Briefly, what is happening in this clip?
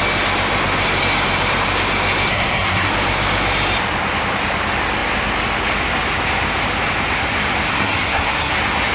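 Large band sawmill running: a steady motor hum under the hiss of the band blade and carriage machinery as the log is worked.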